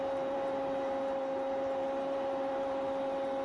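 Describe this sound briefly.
Spanish-language football commentator's long drawn-out goal cry, "Gooool", held as one unbroken note at a steady pitch over the noise of a cheering stadium crowd.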